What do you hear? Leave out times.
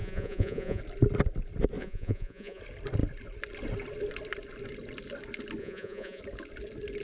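Underwater sound through a snorkeler's camera: water swishing and gurgling around the microphone, with many scattered small clicks and crackles.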